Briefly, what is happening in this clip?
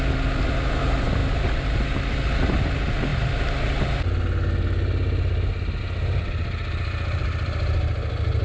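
Honda NC750X parallel-twin motorcycle running at road speed, its engine drone under heavy wind rush on the microphone.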